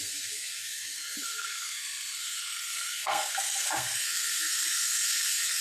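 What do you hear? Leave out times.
Chopped potato, cucumber and tomato sizzling in hot oil in an aluminium pressure cooker, a steady hiss.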